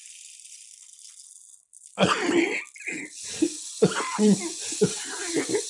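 Plastic rain stick being tilted, its beads trickling down the tube with a steady high hiss. The hiss cuts off just before two seconds in, then laughter and a man's voice come in with the trickle going on under them.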